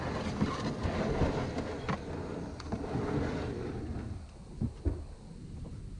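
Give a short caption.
Kayak paddling.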